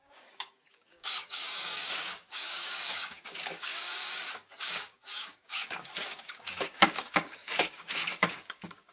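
A cordless drill spins a flexible-shaft drain cable in three short bursts, working at a clog in a 40 mm sink drain pipe. After the bursts come irregular clattering and knocking, loudest near the end.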